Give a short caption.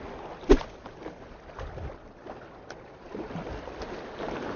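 Shallow sea waves washing and breaking over rocks, with wind on the microphone.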